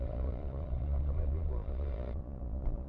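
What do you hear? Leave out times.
Muffled voices from a car radio playing inside the car's cabin.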